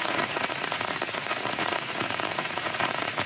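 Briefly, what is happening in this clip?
Heavy rain falling on a tent: a dense, steady patter of many separate drop hits.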